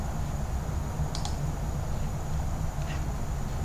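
A few computer mouse clicks, one near the start, another about one and a half seconds in and a fainter one about three seconds in, over a steady low hum.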